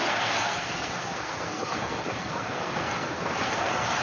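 A small wave breaking and washing up the sand, its hiss loudest at the start and fading over about a second, then steady gentle surf wash with wind on the microphone.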